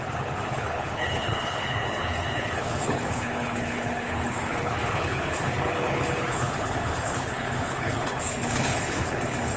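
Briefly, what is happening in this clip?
Cabin noise of a moving Scania K320UB bus.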